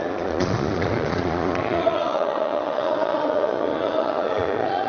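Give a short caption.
Futsal ball being kicked and struck on a sports hall court.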